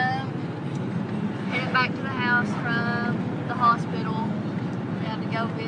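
Steady low rumble of a car's engine and road noise heard from inside the moving car, with voices talking over it at intervals.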